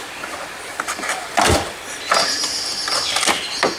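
Rubber window seal on a Peugeot 106 being peeled back by hand from the body around the rear window: a sharp snap about one and a half seconds in, then a rasping stretch with a couple more snaps near the end.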